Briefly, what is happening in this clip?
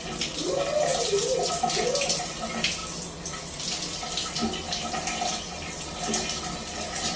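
Shower water spraying steadily behind a wet glass shower door.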